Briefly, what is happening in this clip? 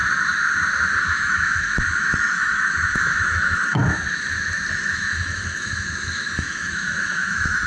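Cutlery and serving spoons clinking against plates and dishes as food is served out at the table: about ten short, sharp clinks and knocks scattered through, over a steady high-pitched drone.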